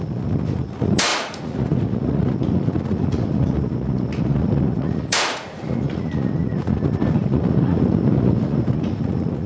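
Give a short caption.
Rifle shots from an AR-15 firing .223 rounds.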